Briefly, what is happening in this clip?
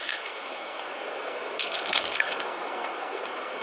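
Sugar cane being bitten and chewed, with sharp crunching cracks of the fibrous stalk tearing between the teeth, coming singly and in quick clusters, over a faint steady hiss.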